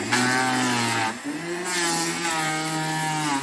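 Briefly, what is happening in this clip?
Electric hand planer cutting along a wooden boat plank, its motor pitch dipping and recovering again and again as the blades bite into the wood on each pass.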